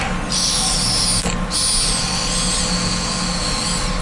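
A long, faint draw on a 10 Motives disposable e-cigarette with a very airy draw: a thin, high whistling hiss of air through the device from about half a second in until near the end, with one small click partway through.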